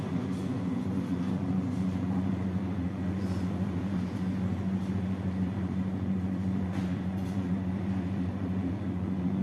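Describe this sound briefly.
A steady low mechanical hum, like a motor or engine running, holding an even pitch and level throughout.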